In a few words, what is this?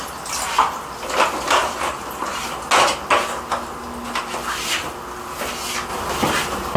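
water splashing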